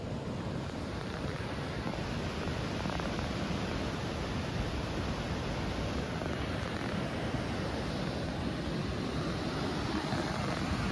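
Fast-flowing river water rushing in a steady, unbroken noise.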